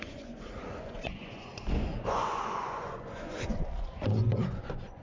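Hands rustling in a chalk bag, with a few sharp knocks and a heavier thump near the end, in a large indoor training hall.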